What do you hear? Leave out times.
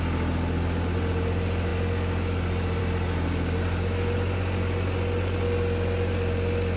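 New Holland 3630 Plus tractor's three-cylinder diesel engine running steadily at full throttle while pulling an eight-by-eight disc harrow, with a steady whine over the engine note. The harrow's load pulls the engine down by roughly 250–300 rpm from its 2000 rpm setting.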